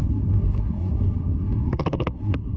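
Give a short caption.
Engine and road rumble heard from inside a moving community bus, with a few knocks and rattles.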